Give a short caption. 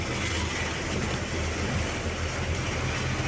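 Diesel engine of an Ashok Leyland BS-6 bus running under way with steady road noise, its note shifting a few times.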